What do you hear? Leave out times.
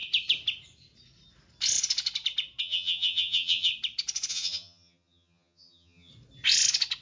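Kapas tembak bulbul singing.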